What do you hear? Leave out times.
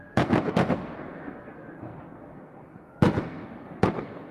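Aerial firework shells bursting in a string of sharp booms, about seven in all.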